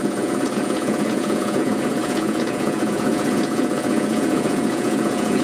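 Belt-driven air compressor and its electric motor running steadily on a variable frequency drive, with a rattling knock. The rattle comes from the steel mounting plate flexing and the misaligned pulley bouncing, not from the compressor itself knocking.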